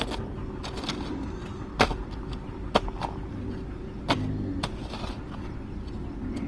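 Irregular sharp clicks and knocks of hand work in a garden bed, about six in all, over a steady low hum.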